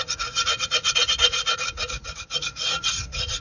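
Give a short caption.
A small brush scrubbing the inside wall of a terracotta clay pot in rapid back-and-forth strokes, washing off dirt residue.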